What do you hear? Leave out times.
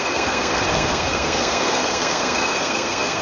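Steady rain-like rushing noise, with a thin, faint high whine held at one pitch.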